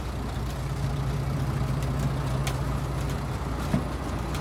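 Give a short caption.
Diesel locomotives hauling a loaded ballast train passing close by, engines running steadily with a low drone and occasional clicks from the wheels and running gear.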